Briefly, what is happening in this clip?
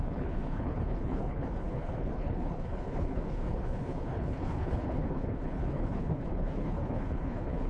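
A train running steadily on the line, a continuous loud rumble with a faint steady whine.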